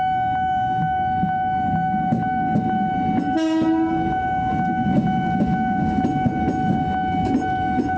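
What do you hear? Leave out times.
A railroad crossing warning alarm holds one continuous high tone.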